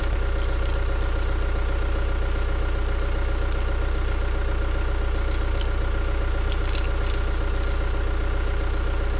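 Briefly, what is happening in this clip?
John Deere 120 excavator's diesel engine running steadily with a strong low hum.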